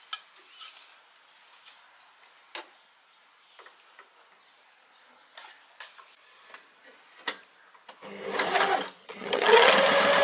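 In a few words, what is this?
sewing machine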